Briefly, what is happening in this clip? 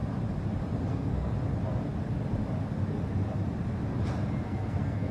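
Steady low rumble of an underground metro station heard from a moving escalator, mostly machinery and ventilation drone.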